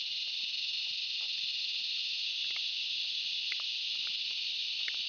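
A steady, high-pitched chorus of insects, with a few faint soft clicks over it.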